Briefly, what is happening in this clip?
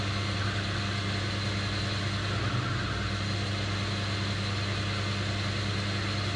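Metal lathe running under cut, turning a steel spindle: a steady motor and drive hum with the sound of the tool cutting.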